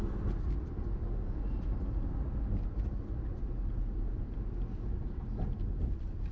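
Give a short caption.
Car driving through city traffic, heard from inside the cabin: a steady low rumble of engine and road. Short car horn toots sound during the drive.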